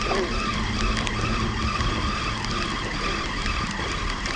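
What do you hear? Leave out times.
Spinning reel being cranked to retrieve a lure.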